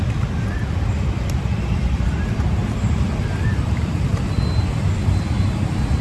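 Steady low outdoor rumble, like distant road traffic, with a few faint short high chirps.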